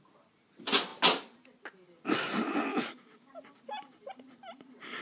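Cat hissing and spitting: two sharp spits about half a second in, then a longer hiss of nearly a second, and a shorter hiss near the end.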